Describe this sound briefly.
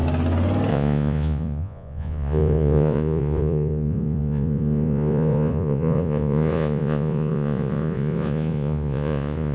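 Toyota Land Cruiser 78 troop carrier's engine revving up and down repeatedly as the truck works through soft landslide mud.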